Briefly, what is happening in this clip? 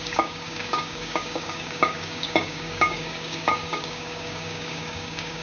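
Sliced onions frying in a little hot mustard oil in a wok.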